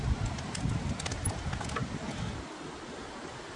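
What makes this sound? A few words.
campfire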